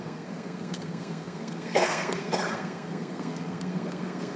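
A person coughs twice, a loud cough a little over one and a half seconds in and a shorter one about half a second later. Under it runs a steady low hum, with a few faint ticks.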